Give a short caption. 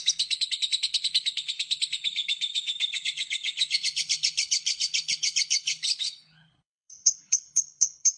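Fischer's lovebird calling.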